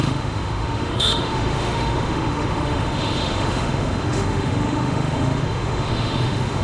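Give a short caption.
City street traffic: a steady engine and road rumble.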